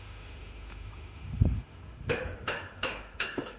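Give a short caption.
Electric demolition hammer chipping concrete at the foot of wooden formwork, running in loud bursts with a string of sharp knocks between them.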